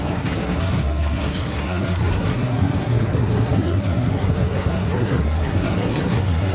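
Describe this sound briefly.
Car engine idling with a low, steady rumble, with voices of people nearby mixed in.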